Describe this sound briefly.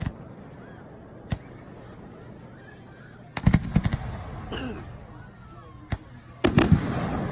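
Fireworks display.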